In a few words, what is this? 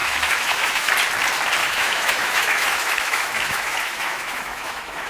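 applause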